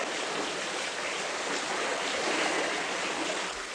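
Steady rushing noise with no clear pitch, swelling a little around the middle and easing near the end.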